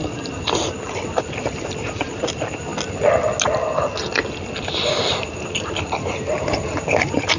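A person eating chicken leg: chewing with wet lip smacks and short mouth clicks, scattered irregularly.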